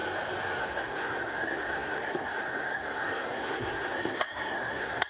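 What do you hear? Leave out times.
Electric tilt-head stand mixer running steadily at speed, beating a thick rice-flour cookie dough.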